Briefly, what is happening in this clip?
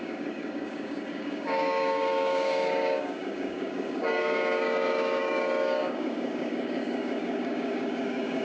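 Radio-controlled model semi-truck's sound module playing a running diesel engine, its note slowly rising in pitch.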